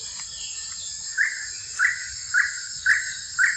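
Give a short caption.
Forest insects droning steadily at a high pitch, with scattered short bird chirps.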